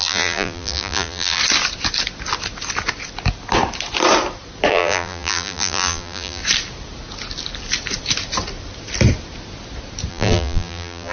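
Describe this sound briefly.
Hands handling small plastic slime containers.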